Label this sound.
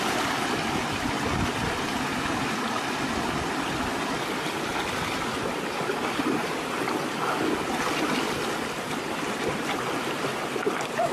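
stream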